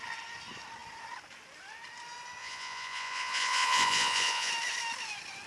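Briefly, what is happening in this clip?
Brushless RC speed boat running at full throttle.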